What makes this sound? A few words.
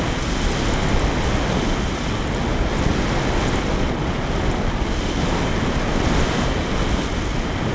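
wind noise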